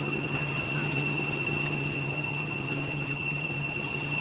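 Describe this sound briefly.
Steady outdoor background sound: a continuous thin high-pitched whine.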